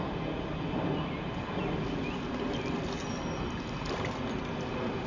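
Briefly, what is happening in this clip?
Steady background rumble of distant engines, swelling and fading slightly a few times.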